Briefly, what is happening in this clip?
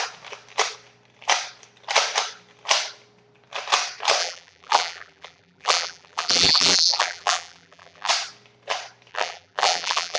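Plastic 3x3 Rubik's cube being turned fast in the hands during a speed solve: a quick, irregular run of clicks and clacks.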